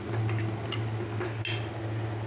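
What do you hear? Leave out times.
A ladle stirring thick curry in a clay pot.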